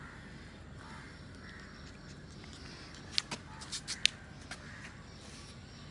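A quick run of five or six sharp clicks or taps about halfway through, over faint outdoor background with a few faint, short high calls.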